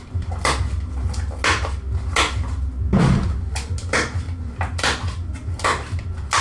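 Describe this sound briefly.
Hands handling trading cards and a metal card tin on a counter.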